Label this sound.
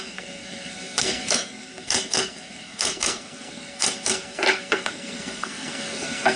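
nail gun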